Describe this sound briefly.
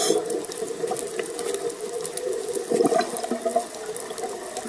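Scuba regulator breathing heard underwater: several long bubbling exhales.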